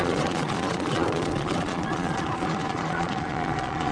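Popcorn popping in a large steel kettle while it is stirred with a long paddle: a dense, steady crackle.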